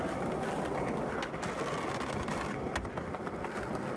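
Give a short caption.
Skateboard wheels rolling over concrete, broken by several sharp clacks of the tail popping and the board landing.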